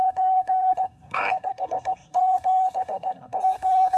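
Morse code (CW) sent by hand on a small key and heard as the Yaesu transceiver's steady mid-pitched beep, keyed on and off in dots and dashes. A short burst of noise cuts in about a second in.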